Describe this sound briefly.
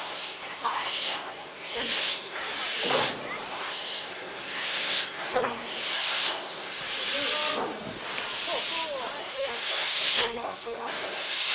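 C11 190 tank steam locomotive hissing steam as it creeps onto a turntable.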